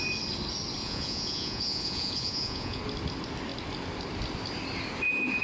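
Aftermarket keyless car alarm sounding a short high beep, then a louder, longer beep at the same pitch near the end, over a steady high hiss.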